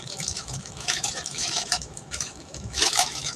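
Irregular rustling and light clicking of hands working with bait ingredients and their packaging, in a run of short crinkly bursts.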